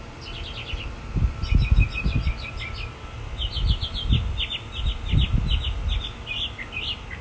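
Small birds chirping in quick runs of short, high notes, repeated several times. Faint low rumbles underneath.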